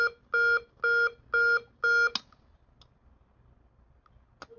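Notifier AMG-1 audio message generator sounding a pulsed march-time fire alarm tone through a speaker, about two beeps a second. It cuts off with a click a little over two seconds in, and a few faint clicks follow.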